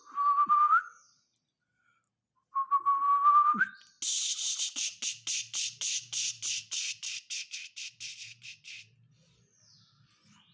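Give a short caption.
A person making calling noises at a puppy.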